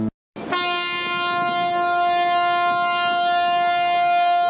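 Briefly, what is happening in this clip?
Ship horns sounding long, steady blasts.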